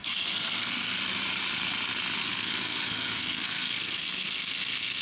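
Corded electric impact wrench running on a car alternator's pulley nut, starting suddenly about a quarter second in and then going steadily without a break.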